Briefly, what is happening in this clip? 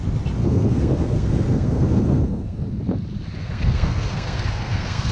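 Sea waves breaking and washing over a rocky shore of dark volcanic rock, with wind buffeting the microphone.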